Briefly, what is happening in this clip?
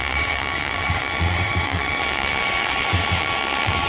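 Creality Ender 3 3D printer running a print.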